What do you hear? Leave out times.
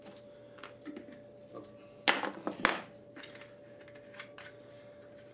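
Workbench handling noises: scattered light clicks and knocks as a brake fluid bottle is capped and parts are handled.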